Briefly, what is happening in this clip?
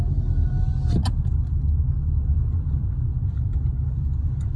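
Steady low road-and-engine rumble of a moving car, heard from inside the cabin, with a few brief clicks.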